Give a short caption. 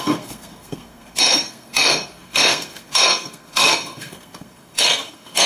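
Hammer blows on a steel socket used as a drift against a 1985 Chevy K10 front brake rotor, driving the hub out of the rotor.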